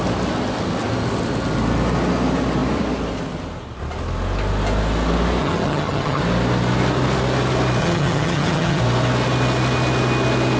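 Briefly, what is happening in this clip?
JCB backhoe loader's diesel engine working under load as it pushes and levels dirt with its front bucket. The engine note rises and falls.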